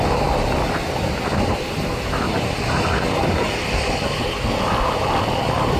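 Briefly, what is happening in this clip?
Boeing 737-800's CFM56 jet engines running at high thrust for takeoff, heard from a distance as a steady low rumble, with wind buffeting the microphone.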